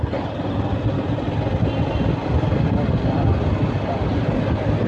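The engine of a two-wheeler running as it rides slowly along a street, a steady low rumble mixed with road and traffic noise.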